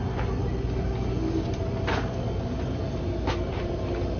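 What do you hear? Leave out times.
Steady low hum of store ambience, with a few sharp clicks and knocks as goods are handled on the shelves.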